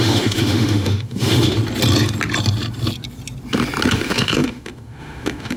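Rustling and scraping of hands handling small die-cast toy cars and their plastic storage case, with several sharp little clicks in the second half.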